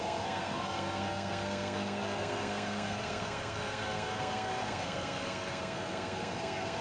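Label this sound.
race car engine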